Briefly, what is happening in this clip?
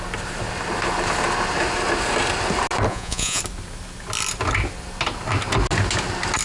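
Socket ratchet clicking in short quick runs as the bolts holding a small engine's fuel tank are tightened, with a few sharper metal clinks of the wrench against the bolts and tank.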